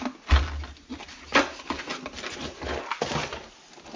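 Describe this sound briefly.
Cardboard box rustling and scraping as it is opened and a motorcycle ignition stator plate is lifted out of it, with a few dull knocks of parts set down on a cardboard-covered bench.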